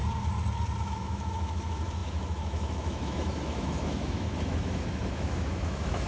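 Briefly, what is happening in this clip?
Long freight train of autorack cars rolling past close by: a steady low rumble and rattle of the cars.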